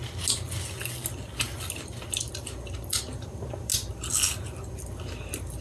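A person chewing food close to the microphone, with a few scattered mouth clicks and smacks over a low, steady hum.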